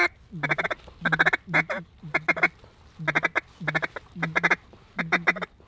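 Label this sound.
duck call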